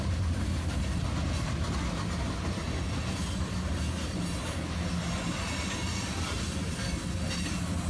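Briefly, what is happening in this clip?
Freight train tank cars and boxcars rolling past close by: a steady rumble of steel wheels on rail with wheel squeal.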